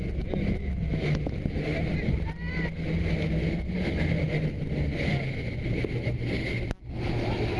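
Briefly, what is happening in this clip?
Speedboat engine running steadily under power, with water rushing past the hull.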